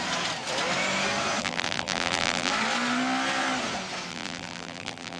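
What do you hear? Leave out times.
Volvo 240 rally car heard from inside the cabin, its engine running over gravel with a hiss of tyres and stones.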